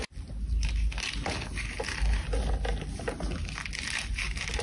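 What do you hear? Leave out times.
Wet reformed gym chalk being crushed and crumbled by hand in a dish of water: dense, continuous crunching and crackling, cut by a few sudden brief breaks.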